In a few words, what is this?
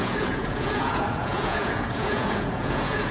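printer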